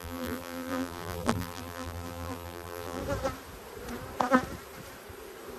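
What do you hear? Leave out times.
Honeybee colony humming steadily over an opened hive, with a handful of sharp knocks and scrapes from a metal hive tool prying frames apart.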